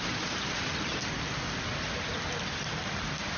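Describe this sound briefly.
Rain falling steadily during a thunderstorm.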